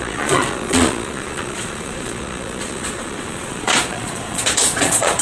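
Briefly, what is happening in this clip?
Food-handling sounds at a kitchen counter: a few scattered clicks and rustles.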